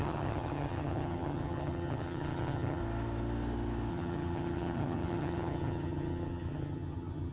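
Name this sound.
snowmobile engine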